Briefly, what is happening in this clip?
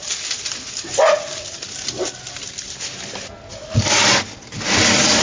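A rooster crowing several times, over rustling, scraping and knocks as vines and debris are pulled aside by hand.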